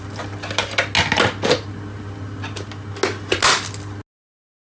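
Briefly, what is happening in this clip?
Hard plastic clicks and knocks as the clear dust bowl of a Black+Decker Dustbuster handheld vacuum is handled and fitted onto its body.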